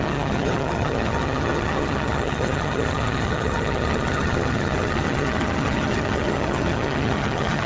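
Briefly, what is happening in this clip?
Embroidery machine running at stitching speed, its needle going up and down in a fast, steady rhythm.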